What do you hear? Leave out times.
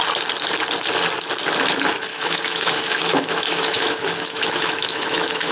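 Whole boiled eggs sizzling and crackling in hot oil in a kadai, with occasional scrapes of a metal slotted spatula turning them.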